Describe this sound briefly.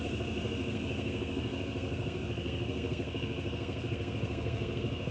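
Brastemp Mondial top-loading washing machine running its spin-rinse, with a steady motor and drum hum and a thin high whine throughout.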